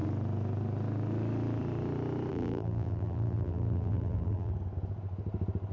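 Yamaha Scorpio 225cc single-cylinder four-stroke engine of a custom motorcycle running on the move. Its note shifts abruptly about three seconds in, and in the last second or so it settles into a slower, distinctly pulsing thump.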